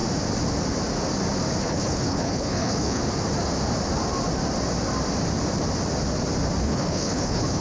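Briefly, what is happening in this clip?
Underground waterfall inside a cave pouring into a pool: a steady, unbroken rush of falling water.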